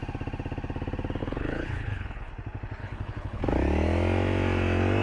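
A 2018 Honda CRF250L's single-cylinder four-stroke engine idling with even pulses, then revved up sharply about three and a half seconds in and running louder.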